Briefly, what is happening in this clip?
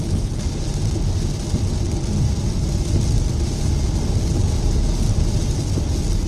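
Steady road noise of a car driving through heavy rain, heard from inside the cabin: a low rumble of tyres and engine with a constant hiss of rain and spray.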